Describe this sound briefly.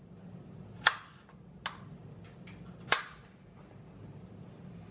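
Chef's knife slicing strawberries on a cutting board: sharp knocks as the blade meets the board.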